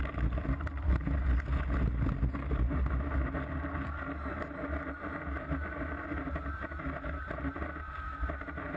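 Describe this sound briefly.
Water ski cutting through lake water: rushing water and wind buffeting a camera mounted on the ski tip. A motorboat engine's whine runs underneath, rising and falling in pitch, and a few sharp splashes hit the camera.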